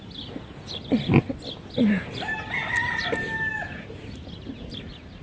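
A rooster crows once, a held call about halfway through, after a few short low calls; faint small-bird chirps throughout.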